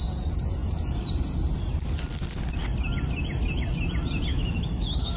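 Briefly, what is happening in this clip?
Small birds chirping over a steady low outdoor background noise.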